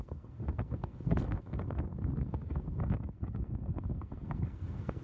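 Wind buffeting the microphone of an action camera aboard a rigid inflatable speedboat running fast on the river, in irregular gusts over the rush of water and spray.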